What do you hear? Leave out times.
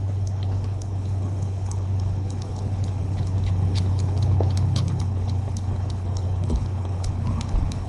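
Steady low hum, with scattered light clicks and taps from kittens eating wet food off a plate and moving about on a hard floor.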